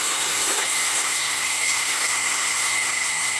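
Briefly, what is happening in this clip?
Small one-gallon, one-horsepower micro shop vac with a bypass motor, running steadily with a high, even whine.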